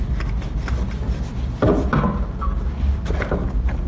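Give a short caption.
Small clicks and knocks of metal and plastic parts being handled and fitted together on a beer bottle filler.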